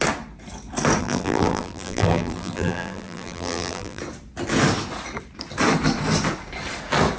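Stretched carpet being pried up off the tack strip at a doorway edge with a hand tool, giving several sharp pops with scuffing and rustling in between. The crisp popping is the sign of a tight, properly stretched carpet biting well on the tack strip.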